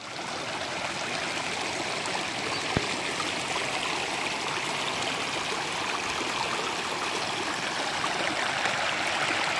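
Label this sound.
stream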